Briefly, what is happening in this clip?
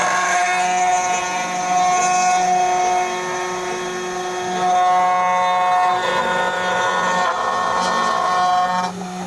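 A 500 W CNC router spindle with a 3 mm end mill milling through a coconut half-shell: a steady machine whine over rough cutting noise.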